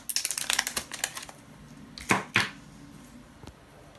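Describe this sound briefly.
Small hard objects clinking and clattering as they are handled on a workbench.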